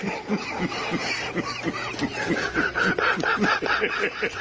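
People laughing hard together in quick, repeated bursts of about four or five a second.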